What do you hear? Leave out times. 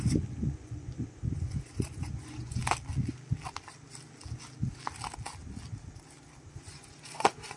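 A black plastic bubble-wrap mailer crinkling as it is handled.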